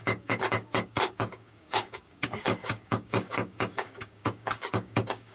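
Kitchen knife chopping fresh leafy greens against a wooden board: a quick, uneven run of sharp knocks, about four chops a second.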